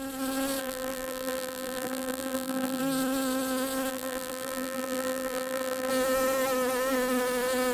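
Bees buzzing: one steady, even drone with a clear low pitch and a rich stack of overtones, fading in quickly at the start.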